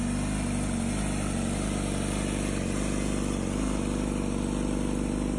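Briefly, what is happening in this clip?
Yamaha YZF-R6 inline-four sport-bike engine running through an Akrapovič exhaust, held at a steady idle with only slight changes in pitch.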